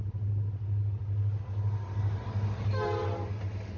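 Norfolk Southern diesel freight locomotives passing close with a steady low engine rumble, and a short blast of the locomotive's air horn about two and a half seconds in.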